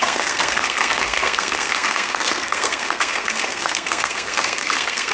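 Audience applauding: a dense, steady patter of hand claps with a few sharper single claps standing out.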